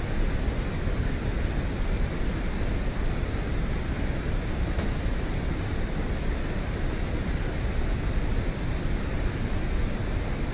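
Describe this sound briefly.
A steady, even rushing noise, heaviest in the low end, with no clicks, tones or rhythm standing out.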